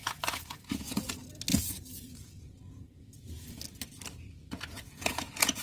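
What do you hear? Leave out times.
Small plastic toys and packaging being handled: scattered clicks and rustling, with some tearing.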